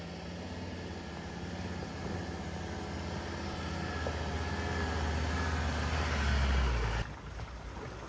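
A four-wheel-drive vehicle's engine running steadily and growing louder for about seven seconds, then stopping abruptly. After it comes a quieter hiss with a few light clicks.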